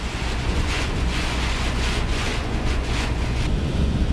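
Wind buffeting the microphone: a steady low rumble with hissing gusts that come and go for the first few seconds, then ease.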